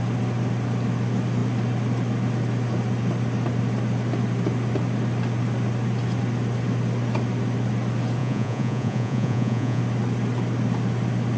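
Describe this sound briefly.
Steady hum of a running kitchen fan or appliance motor: a constant low drone under an even hiss.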